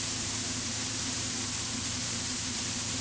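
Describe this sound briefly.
Pontoon boat's engine running steadily at full throttle, its even drone mixed with a constant rush of wind and water.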